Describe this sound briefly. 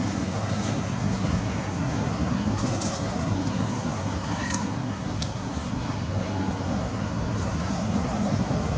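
Steady low rumbling background noise outdoors.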